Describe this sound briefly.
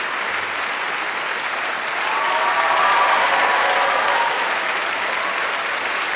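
Audience applauding steadily.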